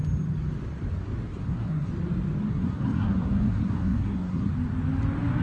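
A motor engine humming steadily, its pitch climbing slowly from about two seconds in and then holding.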